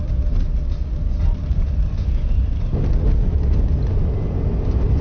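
Steady low rumble of engine and tyres heard inside the cabin of a moving vehicle on a packed-snow road. The rumble grows fuller and rougher about two and a half seconds in.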